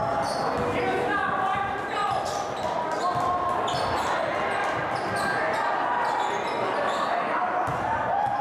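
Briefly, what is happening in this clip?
A basketball bouncing repeatedly on a hardwood gym floor as it is dribbled, the impacts echoing in a large gym over a steady hum of crowd voices.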